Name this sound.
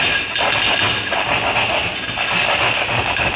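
knife cutting bread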